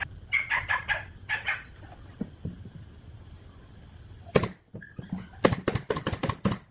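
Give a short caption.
Pneumatic brad nailer firing brads into plywood.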